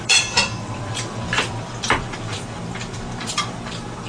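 A metal spoon clinking against a stainless steel bowl: a handful of short, sharp clinks with a ringing tone, the loudest about a third of a second in and another about two seconds in.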